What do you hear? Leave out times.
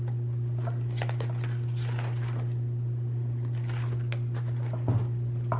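Pages of a spiral-bound paper activity book being turned and handled.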